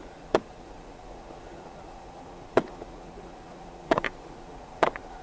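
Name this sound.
knocks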